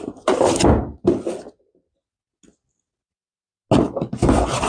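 A cardboard product box being opened by hand: rustling, scraping and knocking of cardboard in two bursts, one in the first second and a half and another starting about four seconds in.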